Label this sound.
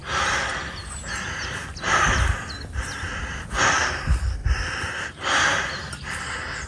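breathing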